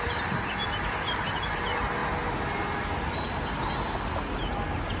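Outdoor city street ambience: a steady wash of traffic and crowd noise with small birds chirping repeatedly and a few faint ticks.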